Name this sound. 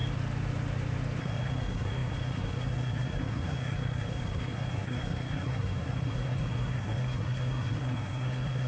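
hum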